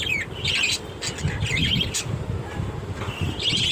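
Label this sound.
budgerigar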